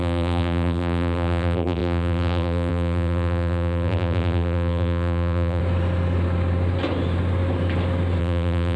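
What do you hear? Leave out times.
Komatsu PC200 amphibious excavator's six-cylinder diesel engine running steadily under working load, with a low hum and a steady higher tone.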